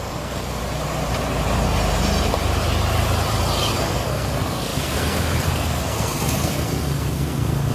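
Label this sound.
vehicle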